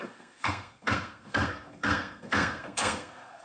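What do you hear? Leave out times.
Hammer striking metal parts of an engine in the engine bay: a few light taps.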